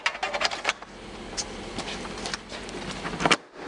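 Sliding-door head filler being rotated by hand into the header track. A quick run of light clicks and taps is followed by scattered ticks, then one sharper click near the end as the filler snaps into place.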